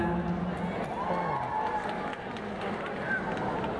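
Auditorium audience: crowd chatter with voices calling out over it, and a few sharp claps.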